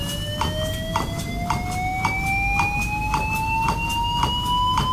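Defibrillator charging tone: a steady whine with overtones that climbs in pitch throughout as the device charges for a possible shock. Under it, short even clicks come about twice a second.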